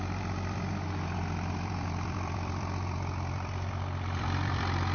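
Swaraj 843 XM tractor's diesel engine running steadily under load while pulling a heavy disc harrow through hard soil. It holds its revs without dropping, with the whistling note typical of Swaraj engines. It gets louder about four seconds in as the tractor passes close.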